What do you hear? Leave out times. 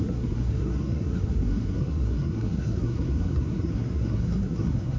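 Steady cabin noise inside a Boeing 737-700: a deep, even rumble of airflow and its CFM56-7B engines, with a faint steady hum over it.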